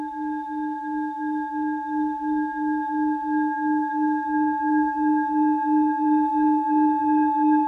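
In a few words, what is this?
ringing tone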